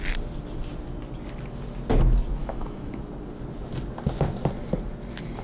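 Plastic gallon jug of coolant set down on a wooden table with a dull thump about one and a half seconds in, followed by a few lighter knocks and clicks as it is shifted into place.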